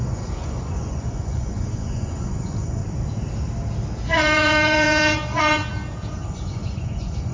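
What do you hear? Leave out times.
Diesel locomotive horn of an approaching container train.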